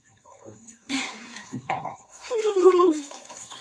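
Water splashing and pouring into a drinking glass about a second in, followed by a woman's voice sliding down in pitch, caught up in laughter.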